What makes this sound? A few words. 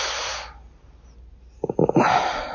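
breathing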